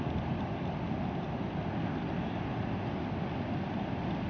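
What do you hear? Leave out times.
Heavy ocean surf breaking.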